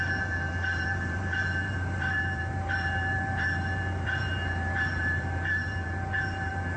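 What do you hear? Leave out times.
Train running steadily.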